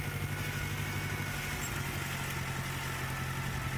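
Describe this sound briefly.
Four-wheeler (ATV) engine running steadily at low speed while it creeps along, a low, even engine hum with a thin steady whine above it.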